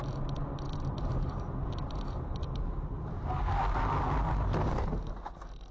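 Car engine and road noise, with a few sharp clicks early on; it swells to a louder rushing sound past the middle for about a second and a half, then drops off.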